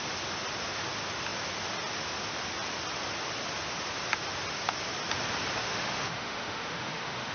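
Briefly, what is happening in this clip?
Steady hiss of rushing water in a wet forest.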